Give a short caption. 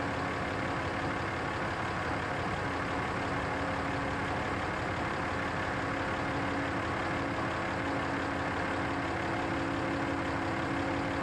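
Cummins 6.7L ISB diesel engine of a Dodge 5500 bucket truck running steadily while powering the hydraulics of its Altec boom as the boom moves.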